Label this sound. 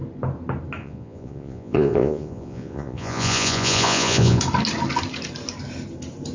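faucet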